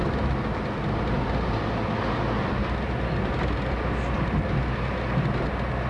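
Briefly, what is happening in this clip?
A car driving along: its engine running with a steady low hum, under the even rush of tyres and road noise.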